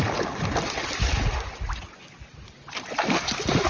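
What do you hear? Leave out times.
A large fish, shot with a bowfishing arrow, thrashing and splashing at the water's surface in two bouts.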